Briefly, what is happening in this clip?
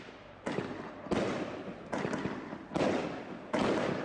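Bright Star Fireworks 'Cosmic Chaos' 49-shot barrage cake firing.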